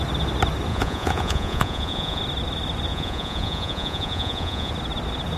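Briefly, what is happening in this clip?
Autumn insects trilling steadily at one high pitch, a continuous finely pulsing chirp, over a low background rush. A few sharp clicks stand out along the way.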